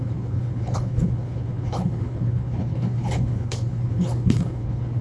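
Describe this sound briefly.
A bench vise being cranked shut on a plastic K-cup coffee pod.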